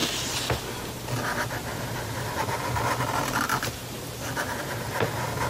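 Sharpie marker drawing on paper: faint felt-tip strokes squeak and scratch across the page in short runs. There are three light clicks, the last near the end the loudest.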